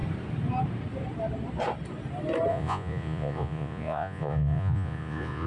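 Indistinct background voices over a steady low rumble, with several short sharp clicks in the middle from hands handling scooter wiring and connectors.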